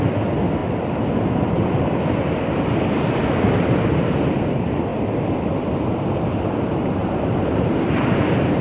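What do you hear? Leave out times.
Rough sea surf: waves breaking close to the shore and foam washing up the sand in a continuous wash.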